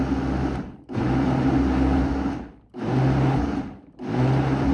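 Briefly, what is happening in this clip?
Vitamix blender pulsed over and over.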